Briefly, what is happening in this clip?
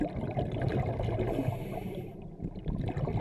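Scuba diver breathing through a regulator underwater.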